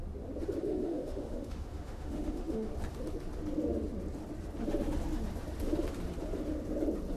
Recorded with a Tascam DR-700 in a Discesa alla Piazzetta, APM PLAY IN workshop 2016. Third Day
Saluzzo CN, Italy